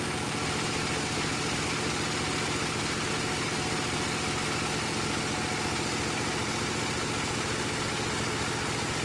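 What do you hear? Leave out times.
Large band sawmill running steadily, its band blade sawing lengthwise through a big log. The machine noise is loud and unchanging throughout.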